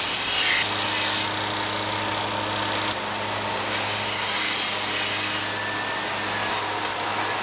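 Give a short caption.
Aluminum frying pan bodies pressed against spinning abrasive wheels and belts.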